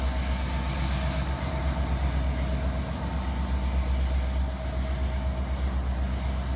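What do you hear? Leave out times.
Several Norfolk Southern diesel locomotives passing close by in a multi-unit consist.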